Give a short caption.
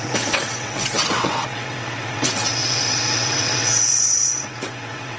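Hardinge chucking lathe running its automatic cycle, turning brass bar stock into shoulder bushings under flood coolant: a steady machine hum with coolant spray and repeated clicks and knocks of the tooling.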